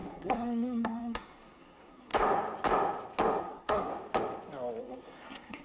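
A hammer driving a nail into wood: a few light taps, then five hard blows about half a second apart, ending with the nail bent. A man's voice hums early on and makes a short sound near the end.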